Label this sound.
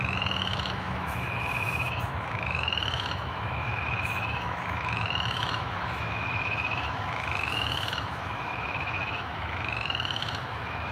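frog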